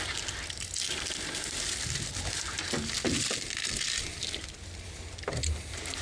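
Berley bag in a mesh onion sack being handled, the plastic and netting crinkling and crunching, with a few louder crackles.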